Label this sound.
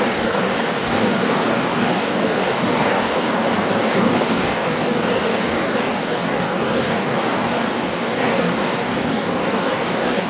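noise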